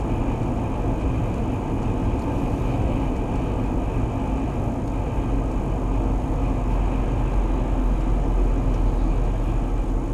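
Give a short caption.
Steady low road and engine rumble of a Mercedes car driving at about 65 km/h, heard inside the cabin through a dashcam microphone.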